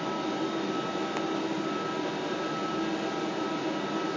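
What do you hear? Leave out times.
Fanuc M-6iB industrial robot and its servo drives: a steady machine hum with a thin high whine over an even hiss as the arm moves, the low hum swelling slightly now and then.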